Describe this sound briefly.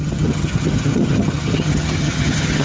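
A BMW convertible's engine running, under indistinct voices.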